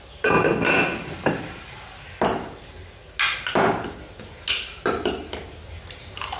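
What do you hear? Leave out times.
Metal spoon clinking and scraping against ceramic bowls while salad is scooped up and eaten.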